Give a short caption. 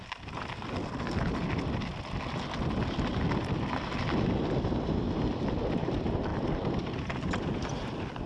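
Mountain bike rolling down a rocky dirt trail: tyres crunching over loose stones, with frequent clicks and knocks from rocks and the bike's rattling parts, under a heavy low rumble of wind buffeting the microphone.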